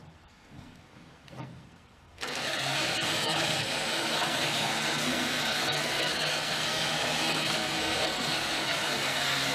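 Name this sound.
winch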